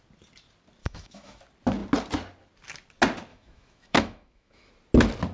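Items being dropped and set into a cardboard box: an irregular string of thunks and rustles against the cardboard, the loudest about four and a half seconds in.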